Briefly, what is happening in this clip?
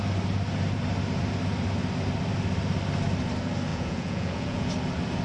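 Bus engine running steadily under way, heard from inside the cabin over road noise. Its pitch rises and falls a little with speed.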